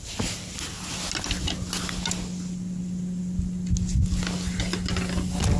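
Handling noise picked up by a smartphone mounted on a hunting bow: scattered light clicks and rustles as the bow is moved and swung around, over a low steady hum.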